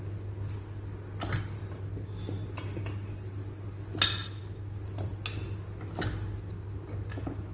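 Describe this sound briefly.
A stock knife, its hooked end pivoting in an eye bolt, making repeated slicing cuts down into a block of dry, seasoned ash.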